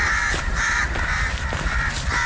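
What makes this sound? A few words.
crow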